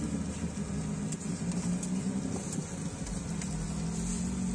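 A steady low mechanical drone, engine-like, under an even hiss of patties frying on a flat steel griddle.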